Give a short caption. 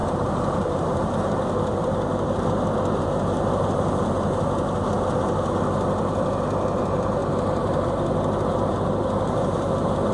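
Tractor-powered wheat thresher running steadily under load as sheaves of wheat are fed into it, the tractor engine and the threshing drum making one constant mechanical noise.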